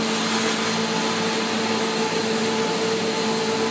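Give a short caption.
Shot-blasting line running: a loud, steady machine noise with a low hum.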